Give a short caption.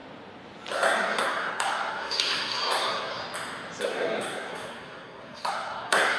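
Table tennis rallies: the celluloid ball clicking back and forth off the paddles and table in a quick, even beat, each click ringing briefly in the hall.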